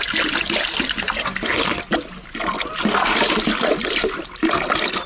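Water splashing and trickling unevenly, with a short lull about midway.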